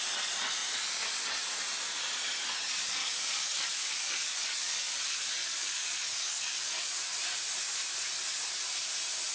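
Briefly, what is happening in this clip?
High-pressure saturated steam, at about 120 psi, blowing off from a gasification boiler through a half-inch valve and line as a loud, steady hiss.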